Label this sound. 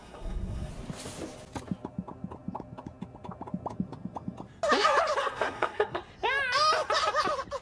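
laughter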